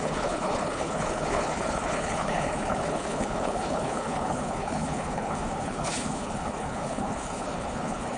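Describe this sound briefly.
Diesel locomotive engine, just started, running steadily.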